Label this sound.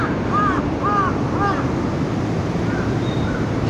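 crow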